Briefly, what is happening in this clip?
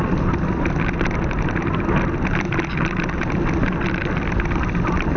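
Mountain bike riding down a dirt woodland singletrack, heard from a camera mounted on the bike or rider: a steady rumble and rattle of tyres and frame over the trail.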